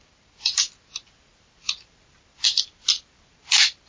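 About eight short, sharp computer keyboard keystrokes in uneven groups, typing a division into a calculator, with silence between them.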